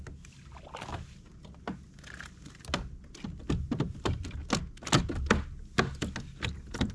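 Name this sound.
kayak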